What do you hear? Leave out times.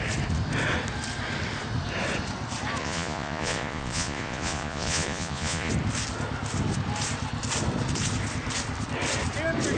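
Distant voices of people shouting over the steady rumble of a hand-held camera being carried, with the regular footfalls of someone walking on grass.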